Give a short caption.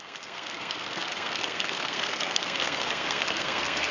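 Rain.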